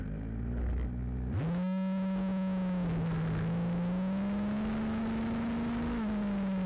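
Gas two-stroke engine of a Rampage MT Beast RC monster truck, heard close up from on board. It runs low off the throttle for about a second and a half, then revs up sharply and holds at high revs for about four and a half seconds while the truck drives, easing off near the end.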